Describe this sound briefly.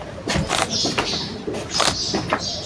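A plastic 3x3 Rubik's-type cube being turned by hand, one layer at a time.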